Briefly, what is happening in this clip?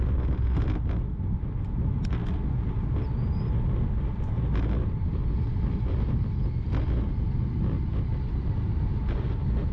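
Wind buffeting the microphone of a camera on a Specialized Roubaix SL2 road bike being ridden along.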